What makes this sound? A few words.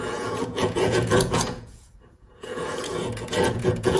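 paper cutter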